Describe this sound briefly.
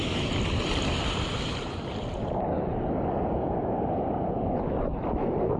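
Ocean surf and rushing water with wind buffeting an action camera's microphone, a dense steady rush of noise.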